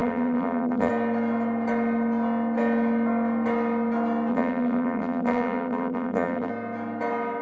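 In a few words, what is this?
church bells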